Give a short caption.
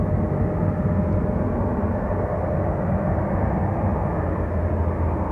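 Steady low rumble of jet airliner engines running, with a constant low hum and a faint steady tone.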